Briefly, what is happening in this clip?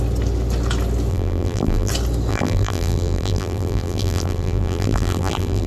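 Wooden spatula stirring and twisting cooked semolina fufu in a glass bowl: soft squishing of the thick, soft dough, with a few sharp knocks of the spatula against the bowl, over a steady low hum.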